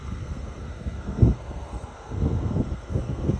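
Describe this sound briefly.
Shotguns firing on a driven shoot.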